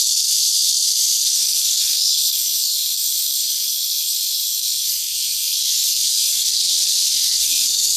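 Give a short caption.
Min-min cicada (Hyalessa maculaticollis) singing loudly.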